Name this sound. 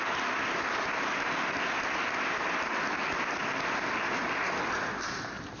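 audience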